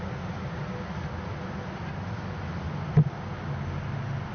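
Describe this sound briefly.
Steady hum of honey bees buzzing around a freshly smoked, opened hive.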